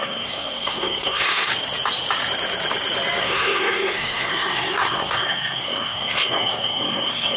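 Camera shutters clicking, a rapid burst about a second in and single shots scattered after it, over the very soft chattering call of a mangrove blue flycatcher.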